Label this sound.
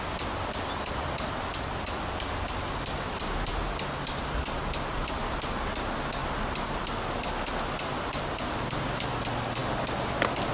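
finch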